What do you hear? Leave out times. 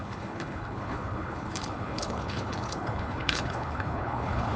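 Light metallic clinks of steel lug nuts and an aluminium wheel spacer being handled at a wheel hub.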